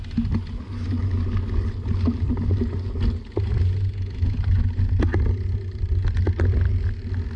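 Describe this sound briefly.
Mountain bike riding over a dirt forest trail, heard from a camera mounted on the bike: a steady low rumble with frequent knocks and rattles as the knobby tyres run over roots and ruts.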